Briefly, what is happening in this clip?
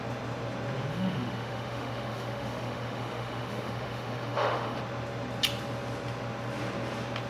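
Window air conditioner running with a steady low hum, with a few faint clicks over it.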